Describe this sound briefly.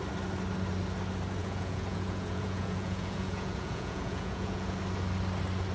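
Kubota tracked combine harvester running while it cuts rice: a steady, unbroken engine drone with a low hum, over a constant wash of machinery noise from the cutter and threshing works.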